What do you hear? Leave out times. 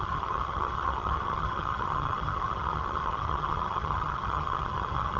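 Steady background hiss with a faint low hum, even throughout, typical of a recording microphone's noise floor.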